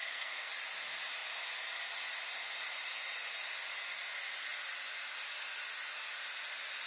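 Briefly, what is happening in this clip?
Handheld hair dryer blowing on a Yorkshire Terrier's coat.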